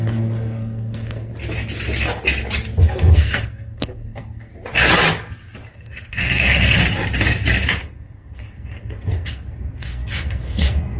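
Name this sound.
curtain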